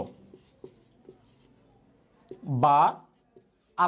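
Marker pen writing on a whiteboard: faint short scratches and taps of the strokes. A man's voice speaks briefly at the start and draws out one syllable about three seconds in.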